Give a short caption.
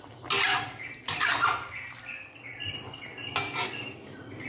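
Metal spatula scraping and clanking against an aluminium wok while stirring vegetables, in about six short, irregular strokes.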